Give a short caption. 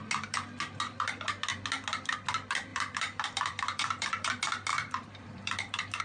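Yogurt being beaten in a small bowl with a metal utensil.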